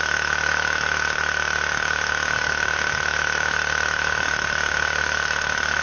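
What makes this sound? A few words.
hammer drill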